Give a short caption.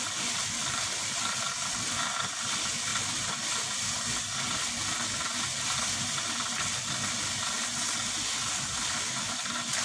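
Steady hiss of background noise.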